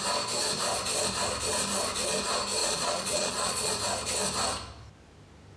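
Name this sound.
sharpening stone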